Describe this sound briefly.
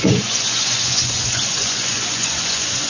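Chicken sizzling in oil in a wok while a wooden spatula stirs it through ground spices.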